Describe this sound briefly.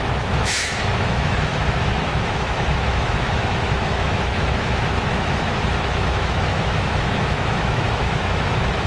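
Freight train of tank cars rolling steadily past at a street crossing, its wheels and cars giving a continuous rumble.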